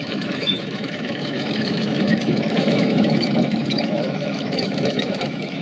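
Steady mechanical clatter of a small machine running.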